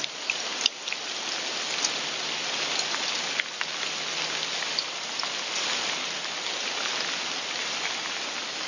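A steady, rain-like hiss with many small, scattered ticks and pops.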